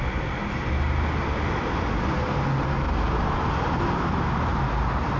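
Steady background noise with no speech: a low rumble with a hiss over it, growing slightly louder about half a second in.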